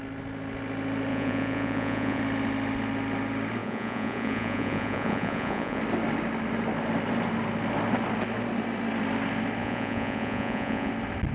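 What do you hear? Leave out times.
Volvo EC55C compact excavator's diesel engine running steadily under hydraulic load while the machine levers itself up onto a dump truck bed with its arm and bucket.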